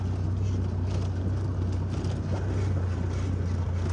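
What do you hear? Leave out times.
Can-Am Maverick Sport 1000R side-by-side's V-twin engine running with a steady low drone as it drives a bumpy dirt trail, heard from the passenger seat, with wind noise and the rattle of the rough ride over it.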